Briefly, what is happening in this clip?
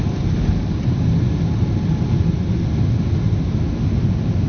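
Jet airliner's engines and airflow at takeoff power, heard from inside the passenger cabin: a steady loud rumble through liftoff and the initial climb.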